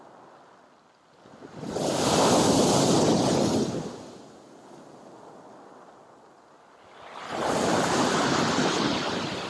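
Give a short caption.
Sea waves breaking on a pebble beach and against the base of a concrete pier.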